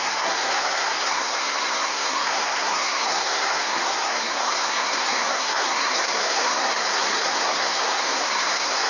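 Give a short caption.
Swollen, fast-flowing river in flood rushing and swirling past a moored ferry pontoon and over its landing, a steady rushing of water with a few brief clicks.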